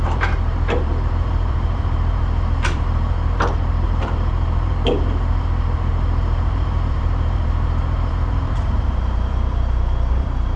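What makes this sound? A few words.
truck engine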